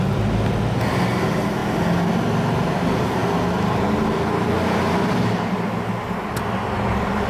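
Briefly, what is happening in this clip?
Mansory-tuned Mercedes G63 AMG 6x6's twin-turbo V8 running steadily, its low exhaust note echoing in a road tunnel.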